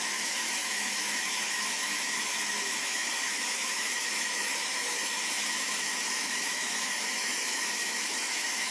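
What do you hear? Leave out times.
Sawmill vertical band saw running and cutting mango wood planks: a loud, unchanging high hiss with a constant whine.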